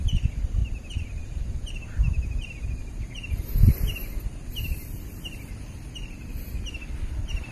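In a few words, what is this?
chirping animal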